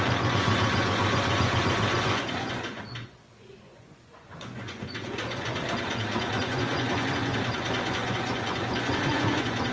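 Domestic sewing machine stitching during free-motion quilting, its motor and needle running steadily. About three seconds in it slows to a stop, and about a second and a half later it picks up speed again and keeps stitching.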